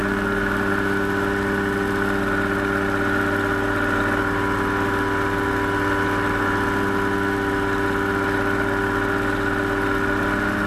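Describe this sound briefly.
Powered parachute's engine and propeller droning steadily in level flight.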